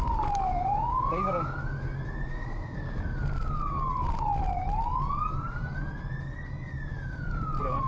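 Police car siren wailing, its pitch rising and falling slowly about once every four seconds, over the low rumble of the car's engine and road noise.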